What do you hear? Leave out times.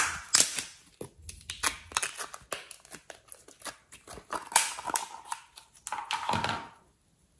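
Hands squeezing clear slime, giving scattered small sticky clicks and pops.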